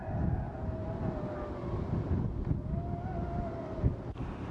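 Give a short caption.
High-pitched human screams.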